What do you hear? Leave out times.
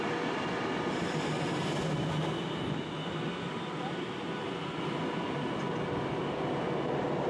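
An Avanti West Coast express train passing through a station at speed.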